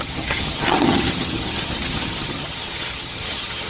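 Large plastic bag crinkling and rustling as the whole pig inside it is lifted and carried, with a short thud about a second in.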